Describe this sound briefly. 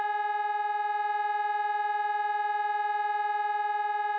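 PPSS 600-C civil-defence siren sounding the Austrian all-clear signal ("Entwarnung"): one steady, unchanging tone, meaning the danger is over.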